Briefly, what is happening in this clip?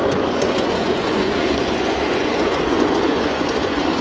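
G-scale model train rolling along garden-railway track with a steady running rattle of wheels on rail.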